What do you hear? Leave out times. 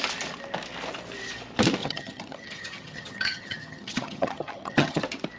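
Scattered light clinks, clicks and knocks from a pile of demolition debris of wood and metal sheeting, with faint high chirps coming and going in the background.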